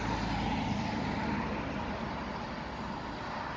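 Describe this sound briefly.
A car driving past on the road.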